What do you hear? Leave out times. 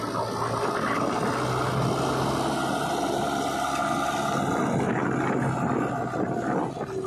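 Diesel engine of a JCB 3DX backhoe loader running under load while its front loader bucket scrapes and pushes into a bank of earth, with soil crunching and scraping against the bucket.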